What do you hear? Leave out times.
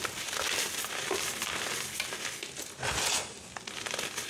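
Hands squeezing and crumbling soft, dusty reformed gym chalk: gritty crunching and powder sifting through the fingers.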